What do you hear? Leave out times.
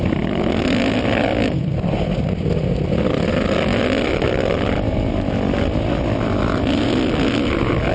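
Dirt bike engine heard from the rider's helmet camera while riding, revving up and falling back again and again under a steady rush of noise.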